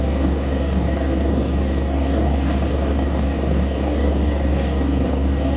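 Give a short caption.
Truck-mounted borewell drilling rig running steadily under load, with a deep, even hum. Water and rock cuttings blown up out of the borehole gush and splash at the wellhead.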